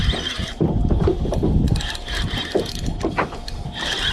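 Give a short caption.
Penn Slammer spinning reel cranked in spells as a fish is pumped up, with a high, steady whir from the reel during each spell of winding. Wind rumbles on the microphone underneath.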